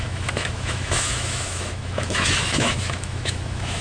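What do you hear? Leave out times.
Paper pages of a bullet journal being turned and smoothed flat by hand.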